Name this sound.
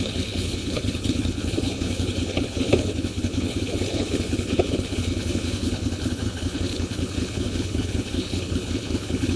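ATV engine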